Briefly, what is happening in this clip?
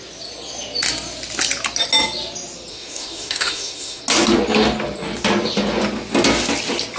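Eggs being cracked on a ceramic bowl with a metal fork in it: a few separate sharp taps and clinks.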